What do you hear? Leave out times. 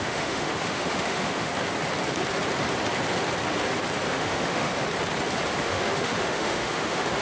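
Heavy rain pouring down steadily, with a few sharp ticks of single drops.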